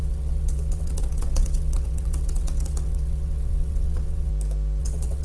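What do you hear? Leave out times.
Typing on a computer keyboard: a continuous run of irregular key clicks as a short message is typed, over a steady low electrical hum.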